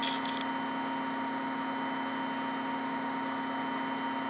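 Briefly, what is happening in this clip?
Unloaded stepper motor on a CNC controller's drive, running with a steady whine of several held tones.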